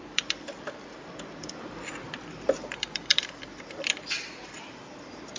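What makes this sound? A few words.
power tool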